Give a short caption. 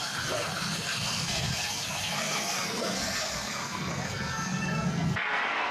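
City street traffic noise.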